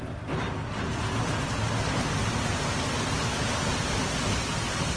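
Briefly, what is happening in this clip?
Crushed ice pouring steadily through a delivery chute into a fishing boat's ice hold: a continuous rushing hiss like heavy rain over a low machine hum.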